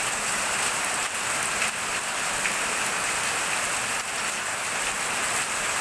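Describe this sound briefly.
Heavy rain falling steadily, splashing on the ground and pouring off a roof eave in streams. There are a few brief low knocks.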